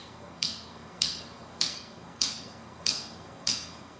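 Surgical mallet tapping the inserter of a suture anchor, driving the anchor into the glenoid bone of the shoulder socket. It gives a steady series of sharp taps, about eight in four seconds, evenly spaced.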